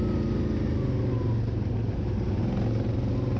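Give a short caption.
Can-Am Renegade 800 ATV's V-twin engine running under load on a trail, its pitch rising and falling with the throttle.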